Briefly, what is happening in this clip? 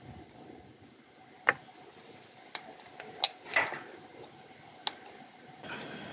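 Kitchenware clinking.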